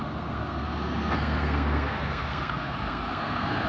Soundscapes > Urban
cars driving past in rain